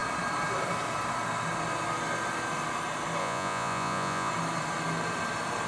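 Jones & Shipman Micromatic tool and cutter grinder running with its wheel-head spindle spinning, driven by its 3/4 HP three-phase motor: a steady hum with a higher whine.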